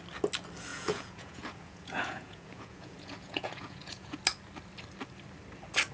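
Close-miked eating of saucy chicken feet: chewing and biting, with scattered wet mouth smacks and clicks, the sharpest near the end.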